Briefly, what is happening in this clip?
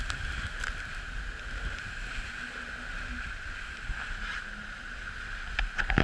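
Rushing water and wind as a Dragonfly trimaran sails fast through choppy water, with spray hitting the boat and the wind buffeting the microphone.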